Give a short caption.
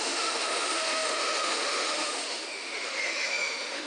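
Electric commuter trains passing on several tracks, played sped up so their running noise is a high, hissing rush with no deep rumble and a few faint gliding whines.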